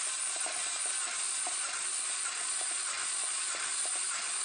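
BMW N52 2.5-litre straight-six being turned over without firing, a steady hissing whir with faint irregular ticks. The engine is being cranked for a compression test of its second cylinder.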